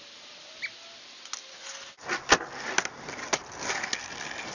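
Skateboard rolling over rough tarmac with a gritty wheel noise. Several sharp clacks of the board hitting the ground come in the second half, the loudest a little past halfway.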